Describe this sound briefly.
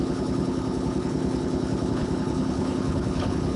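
JR 415 series electric multiple unit standing at a platform, its on-board equipment giving a steady hum with several held tones.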